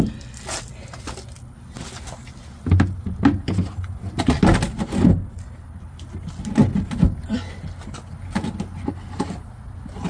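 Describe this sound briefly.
Irregular knocks, clicks and thuds as the step cover panel and fittings are handled and refitted over the battery compartment.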